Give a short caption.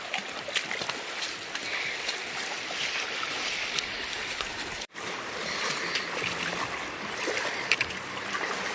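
Shallow Virgin River rushing over stones, with wading splashes and occasional sharp knocks.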